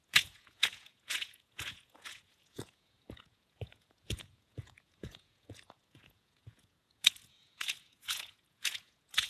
Sound effects > Human sounds and actions
Muddy Footsteps
While it was still raining, I went around walking in the mud and implementing a variety of different footstep sounds in the mud. I used the ZoomH5 Studio recording connected the Rode Video Mic Pro Plus. I did get some awkward stares from people passing by, because they were confused on what I was doing.
Grass, Foley, Footsteps, Walking, Rode, Field-Recording, Rain, WetFootseps, Muddy, Wet, RodeVideoMicProPlus, zoomH5Studio, Feet